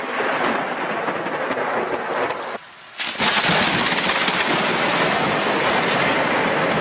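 Loud thunder rumbling over rain. The sound breaks off for about half a second a little over two and a half seconds in, then a fresh clap of thunder starts abruptly and rumbles on.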